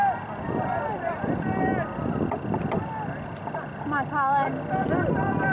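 Players' and spectators' voices calling and shouting across an open lacrosse field, at a distance, with a couple of sharp clacks about halfway through.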